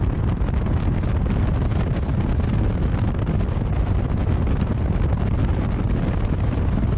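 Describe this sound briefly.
Exterior drive-by noise of a 2012 Fiat 500 Abarth at speed, heard from a mount beside the front wheel: heavy wind buffeting on the microphone over tyre roar on asphalt.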